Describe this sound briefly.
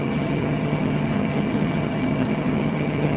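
Cloth rubbing back and forth on a plastic nut driver handle, polishing off the residue of the plastic breaking down.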